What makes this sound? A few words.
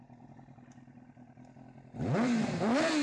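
motorcycle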